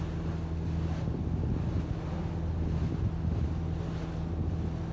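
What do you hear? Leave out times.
Boat engine running with a steady low hum under wind buffeting the microphone and the wash of the sea.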